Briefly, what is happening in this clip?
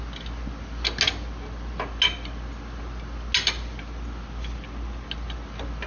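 Sharp metal clinks of a large adjustable wrench on the gland nut of a skid steer's hydraulic lift cylinder as the nut is tightened. About five louder clanks come at uneven intervals, with lighter ticks between them.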